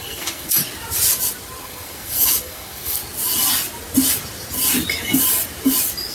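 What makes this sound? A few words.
paintbrush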